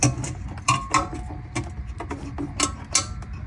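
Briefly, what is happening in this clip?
Wire spring retaining clip of an H4 bulb in a Ford Transit Mk5 headlight unit being squeezed and clipped down over the bulb: a string of sharp, irregular metallic clicks, some ringing briefly.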